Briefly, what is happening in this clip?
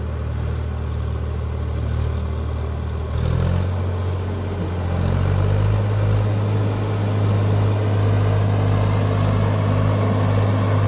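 Eicher 5660 tractor's diesel engine pulling hard under heavy load, hauling a fully loaded sugarcane trailer through deep mud.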